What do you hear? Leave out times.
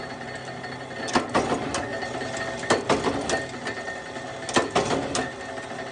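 Mechanical power press running, its die punching small bush blanks out of old tyre rubber.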